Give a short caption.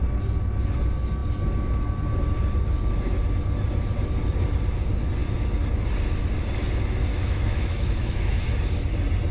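Locomotive running light, heard from inside the cab.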